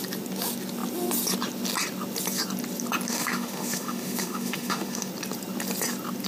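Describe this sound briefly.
A long-haired cat eating wet food from a plate: quick, irregular chewing clicks one after another, over a steady low hum.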